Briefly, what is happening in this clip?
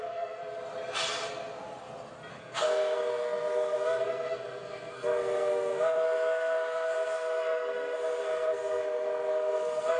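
Locomotive chime whistle blowing long blasts, several notes sounding together in a steady chord.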